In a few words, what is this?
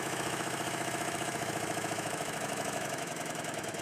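model steam engine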